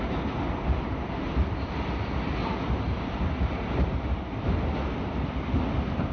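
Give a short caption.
Bombardier R179 subway train, with Bombardier MITRAC IGBT-VVVF AC traction motors, running between stations.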